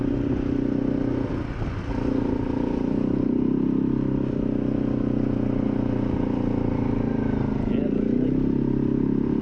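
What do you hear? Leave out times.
ATV engine running while the quad is ridden.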